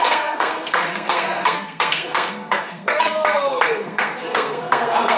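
Audience clapping by hand, distinct claps at several per second, with voices talking over it.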